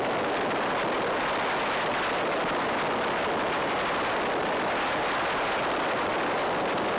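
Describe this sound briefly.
Helicopter in flight, heard as a loud, steady rush of engine and air noise, with wind buffeting the microphone.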